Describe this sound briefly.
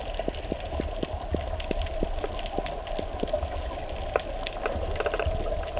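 Underwater sound heard through a GoPro Hero3+'s waterproof housing while snorkeling: a steady, muffled rush of water with scattered faint clicks and ticks.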